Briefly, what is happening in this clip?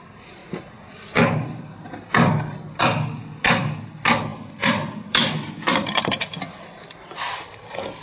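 Small steel camp hatchet splitting a short piece of firewood: a long series of sharp knocks as the blade bites into the wood and the wood, with the blade stuck in it, is struck down onto a concrete block.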